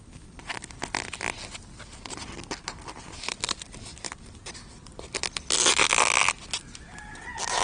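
Wood campfire crackling and popping with sharp snaps. Two louder drawn-out sounds break in, one about five and a half seconds in and one near the end.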